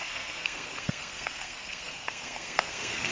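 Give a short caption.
Surf washing onto a beach.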